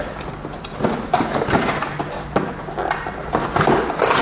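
Hands rummaging in a cardboard packing box, with irregular light knocks, taps and rustles of cardboard and packed parts.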